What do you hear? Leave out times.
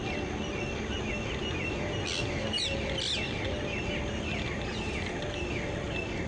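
Small birds chirping repeatedly.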